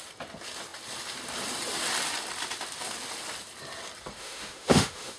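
Heavy woven sacks being dragged and shifted, rustling and scraping against each other, with a sharp thump about four and a half seconds in and a lighter knock near the end.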